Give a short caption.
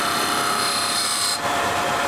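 Wood lathe running while a turning tool cuts beads into a spinning hardwood block, a steady loud hiss of the cut over the lathe's steady whine.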